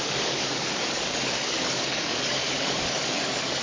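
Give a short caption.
Steady, unbroken rush of falling water, like a waterfall, with no change or break.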